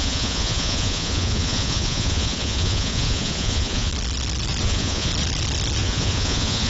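Boeing Stearman biplane's radial engine running steadily in flight, very loud, heard from the open cockpit with the rush of wind over the microphone.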